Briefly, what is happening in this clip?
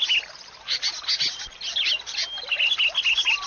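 Sooty-headed bulbuls calling: short bubbly phrases repeating again and again over a dense chatter of high chirps.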